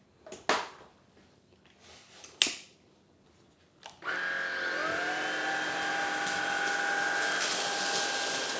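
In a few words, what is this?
vacuum cleaner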